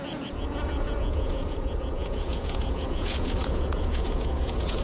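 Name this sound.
insect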